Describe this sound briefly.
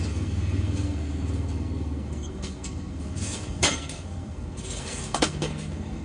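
A bat hitting pitched balls in a batting cage: a few short, sharp cracks.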